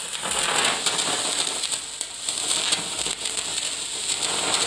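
A hand-held pencil firework burning: a steady hissing spray of sparks with a dense crackle running through it.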